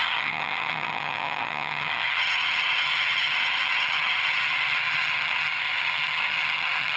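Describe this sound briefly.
Steady rush of wind over the microphone of a skydiver's helmet camera in freefall, changing in tone abruptly a few times.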